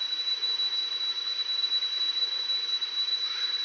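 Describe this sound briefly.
Forest insects calling.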